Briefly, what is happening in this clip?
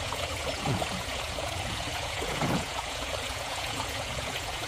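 Shallow stream running steadily over stones, with a few brief soft splashes as a bottle fish trap is lowered into the water and set in place.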